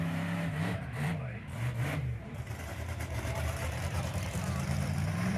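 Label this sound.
monster truck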